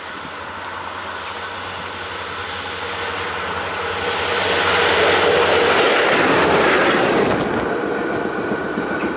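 NS 20 'Kameel' railcar approaching and passing at speed: a steady running sound that grows louder, is loudest about five and a half seconds in as it goes by, then drops away.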